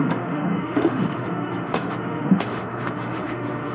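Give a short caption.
Homemade glue slime, made with Tide detergent as the activator, being kneaded and stretched by hand, giving sharp irregular clicks and pops about a dozen times.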